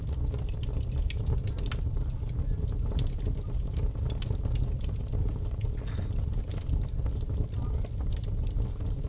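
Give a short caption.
Fire crackling: frequent small, irregular pops and snaps over a steady low rumble.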